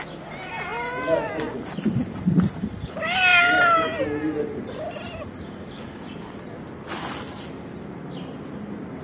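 Calico cat meowing twice, the second meow louder and longer, about three seconds in.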